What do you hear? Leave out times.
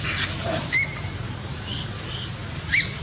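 A steady low rumble.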